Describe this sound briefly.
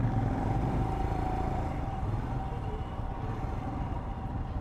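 Royal Enfield Himalayan's single-cylinder engine under way in traffic, its pitch rising and falling as the throttle is opened and closed, in two spells.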